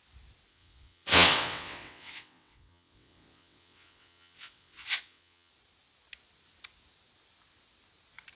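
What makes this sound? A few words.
rifle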